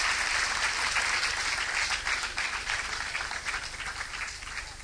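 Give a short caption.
Audience applauding with many hands, the clapping slowly dying down.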